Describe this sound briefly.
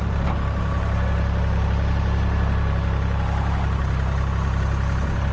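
Farm tractor engine running steadily at a low, even note.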